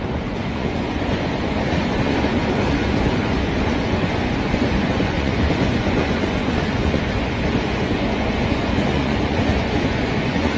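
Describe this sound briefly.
Express train coaches rolling past at speed, a steady rumble of wheels on rail.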